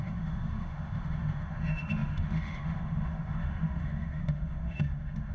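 Garden-scale model train rolling along its track, picked up by a camera riding on one of its cars: a steady low rumble of wheels and running gear, with a sharp click about five seconds in.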